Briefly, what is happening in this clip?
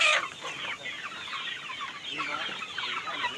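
A large flock of local free-range chickens clucking continuously, many birds calling over one another. A few sharp knocks cut through.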